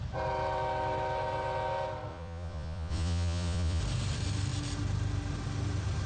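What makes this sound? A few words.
train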